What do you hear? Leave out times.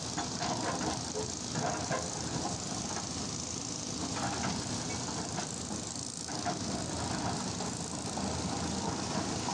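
Hyundai R230 crawler excavator's diesel engine running steadily under load while the bucket digs through broken rock, with a few brief knocks of steel on stone.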